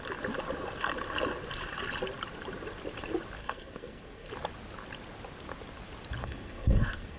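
Muffled underwater ambience from a camera held below the surface in shallow sea: water noise with many small scattered clicks and crackles, and one loud low thump about seven seconds in.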